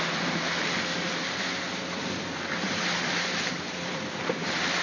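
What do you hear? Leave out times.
Strong wind buffeting the microphone in surges over rushing, splashing sea water, with a faint steady motor hum underneath.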